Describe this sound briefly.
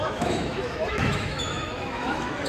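Basketball bouncing on a hardwood gym floor, with short high squeaks and voices echoing in a large gym.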